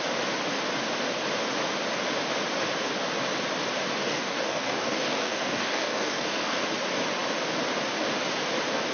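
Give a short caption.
Seerenbach Falls, a tall waterfall, pouring down a cliff onto rocks: a steady, unbroken rush of falling water.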